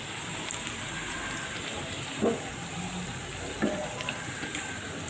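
Poha pakoras deep-frying in hot oil in a black iron kadai, a steady sizzle. A metal spatula knocks against the pan a few times as the fritters are turned, most loudly about two and a half and four seconds in.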